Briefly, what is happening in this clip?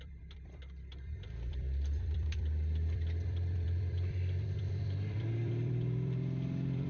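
Cabin sound of a 2001 Jeep Cherokee XJ with the windows up, running through a 2.5-inch side-exit exhaust with a Nexus stainless muffler.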